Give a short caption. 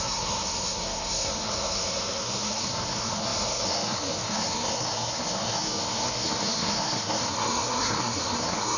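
Agusta-Bell 412 helicopter's twin turboshaft engines and rotor spooling up on the ground. A turbine whine rises slowly in pitch and the sound grows steadily louder as the rotor gathers speed.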